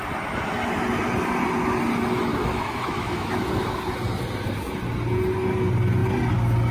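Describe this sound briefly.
A John Deere 7R 310 tractor's six-cylinder diesel engine idling steadily.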